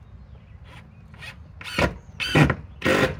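DeWalt cordless driver driving a screw down into an OSB board in three short, loud bursts about half a second apart, starting a little over one and a half seconds in, with the screw rubbing and squealing in the wood.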